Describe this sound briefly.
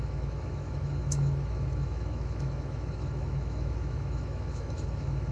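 Steady low background hum in a small room.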